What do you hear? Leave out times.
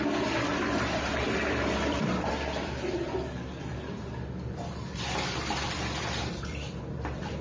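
Toilet cistern flushed with its push button.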